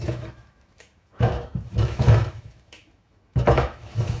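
Plastic shopping bag rustling and cassava roots being handled and set down on a kitchen worktop: a run of irregular rustles and soft knocks with short pauses between them.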